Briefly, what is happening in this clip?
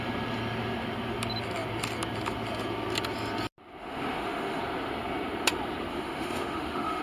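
Boeing C-17 Globemaster III's four turbofan engines running steadily at low power as the transport taxis, an even jet noise.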